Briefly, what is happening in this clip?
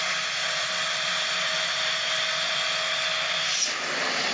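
Siemens Green Power Edition vacuum cleaner running with its hose sealed by a vacuum gauge, straining under about 2000 mm of water of suction with a steady high whine.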